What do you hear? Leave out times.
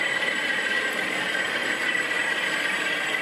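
O gauge model trains running on the layout's track.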